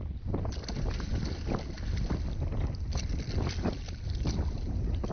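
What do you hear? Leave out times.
A hooked fish thrashing and splashing at the water's surface in a quick irregular series as it is netted, over heavy wind buffeting on the microphone.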